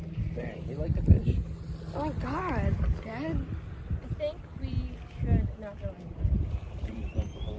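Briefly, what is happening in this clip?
Wind rumbling on the microphone.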